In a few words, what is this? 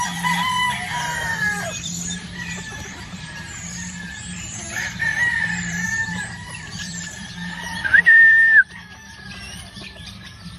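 chicken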